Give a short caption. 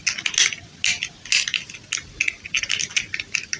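Hands handling small plastic dolls and doll clothes, fitting a clip-on plastic dress onto a small doll.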